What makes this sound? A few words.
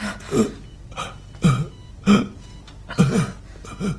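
man groaning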